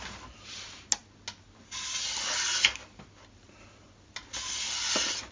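Sandpaper rubbed along the edge of an oak drawer to smooth it: two long strokes, each about a second, after a couple of light clicks.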